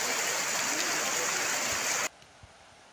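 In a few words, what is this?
river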